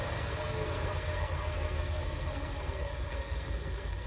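Three-roller bicycle trainer spinning at high speed under a road bike's tyre, a steady low drone.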